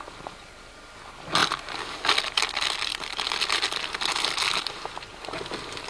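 Packaging crinkling as it is handled in the hands, in a dense run starting about a second in and lasting some three seconds, with lighter scattered crackles before and after.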